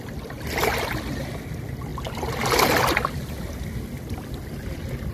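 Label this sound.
waves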